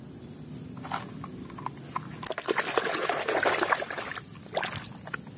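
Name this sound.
water splashing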